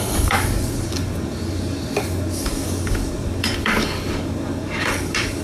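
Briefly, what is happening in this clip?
Irregular small clicks and taps of hard plastic parts and cable connectors being handled and pushed into place, about eight in all.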